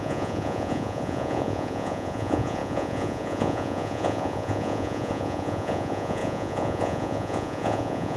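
Hoover Dynamic Next washing machine tumbling wet laundry during the main wash of a cotton cycle: the drum turning steadily, with water sloshing and the load falling over and over.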